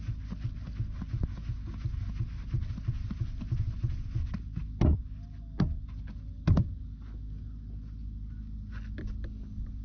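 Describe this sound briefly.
Hands working bread dough in a floured clay dish, with soft pats and squishes as a ball of dough is pulled off and shaped.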